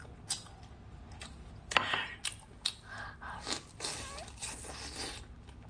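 Close-miked eating of a cooked shrimp: biting and wet chewing, with sharp mouth clicks and lip smacks, the loudest about one and a half seconds in.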